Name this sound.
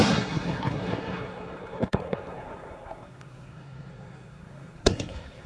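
firework shell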